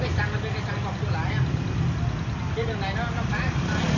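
Small step-through motorbike engine idling steadily close by, with faint voices in the background.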